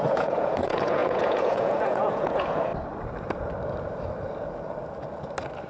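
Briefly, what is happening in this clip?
Skateboard wheels rolling on smooth concrete, with several sharp clacks of the board striking the ground, pops and landings of tricks.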